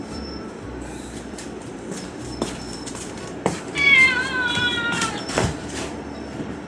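A tabby cat meows once, a drawn-out call of about a second and a half that falls slightly in pitch, over steady background noise. A few short clicks come before and just after it.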